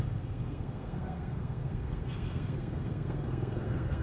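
Steady rumble of street traffic, with a brief high-pitched tone about two and a half seconds in.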